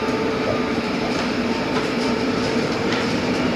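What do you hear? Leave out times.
London Underground S8 Stock train running, heard from inside the carriage: a steady rumble of wheels on rail with a motor whine that slowly rises in pitch as the train gathers speed, and faint clicks from the track joints.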